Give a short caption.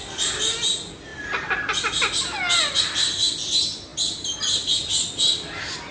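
Parrots calling: spells of rapid, high, scratchy chatter that come and go, with several short calls that fall steeply in pitch.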